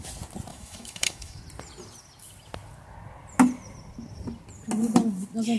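A few sharp clicks and knocks, the loudest a little before three and a half seconds in, from a plastic water jug and clear plastic tubing being handled.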